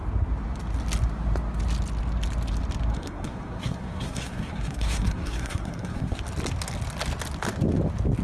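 Plastic zip-top freezer bag crinkling and crackling as hands pull its seal open and work it around a frozen block of ice, with a few louder handling knocks near the end.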